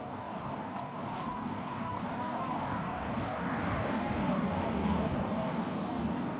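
A passing motor vehicle: a steady rumble that swells to its loudest about four and a half seconds in, then eases off.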